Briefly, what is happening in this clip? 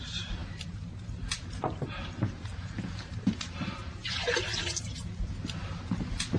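Light knocks and clinks of kitchen crockery, a bowl and an enamel mug handled on a wooden table.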